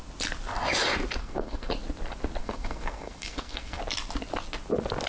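Close-miked eating of layered cake with a fork: wet chewing and quick mouth clicks, with a longer noisy smear about half a second in.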